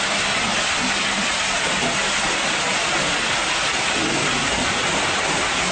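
High-pressure washer jet spraying across the wooden side panels of a truck body: a steady hiss of water striking and spattering off the planks.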